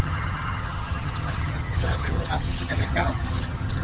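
Muddy floodwater rushing steadily through a freshly dug earth drainage channel.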